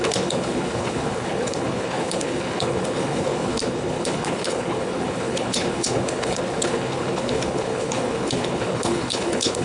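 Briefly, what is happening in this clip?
Tiny 15 mm Maru Nano 3x3 puzzle cube being turned quickly by the fingertips in a solve.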